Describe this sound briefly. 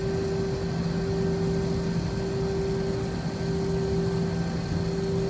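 Jet airliner cabin noise while taxiing: a steady engine hum and rumble at a constant level.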